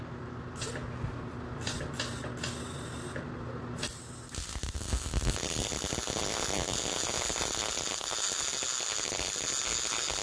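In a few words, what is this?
MIG welder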